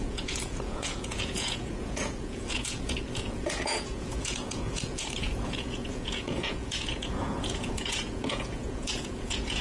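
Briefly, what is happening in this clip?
Plastic LEGO bricks, plates and tiles clicking and clattering as they are picked up and pressed together, a run of many short, irregular sharp clicks.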